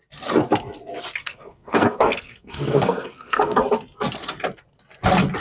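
Wiring being handled and pulled through by hand: irregular plastic rustling and crinkling with a few sharp clicks, the sharpest about two seconds in.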